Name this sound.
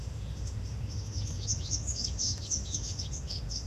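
songbird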